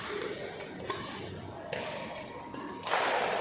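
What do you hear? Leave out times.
Badminton rally.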